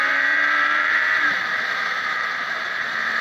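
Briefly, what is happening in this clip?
Motorcycle engine running under way with wind rush on the microphone of a bike-mounted camera.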